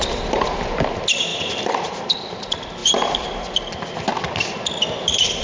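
Tennis rally: racket strings striking the ball and the ball bouncing on the court, in an irregular beat of sharp knocks a few tenths of a second to about a second apart, with short high squeaks from players' shoes on the court in between.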